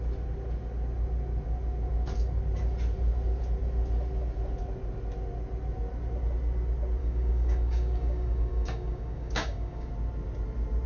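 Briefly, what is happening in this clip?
Electric train running along the track, heard from inside its front cab: a steady low rumble with scattered sharp clicks from the wheels and rails.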